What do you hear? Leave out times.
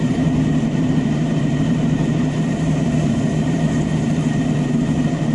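Fendt 818 Vario TSM tractor's diesel engine running steadily under ploughing load, heard from inside the cab: an even drone with a faint steady high whine above it.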